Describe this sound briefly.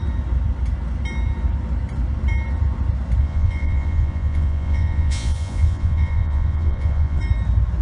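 Freight train passing behind Union Pacific and Norfolk Southern diesel locomotives.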